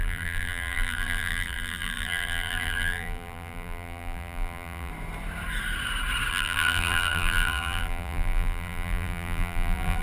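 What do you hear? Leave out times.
Mazda MX-5 Miata's four-cylinder engine heard from inside the open cockpit as the car pulls away and drives an autocross course. The engine note rises and falls repeatedly with acceleration and braking, grows louder over time, and has several stretches of louder hiss from the open car.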